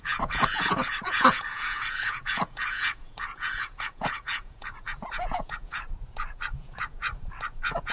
Waddling of Ducks
A small waddling of cayuga drakes and hens honking and dweeting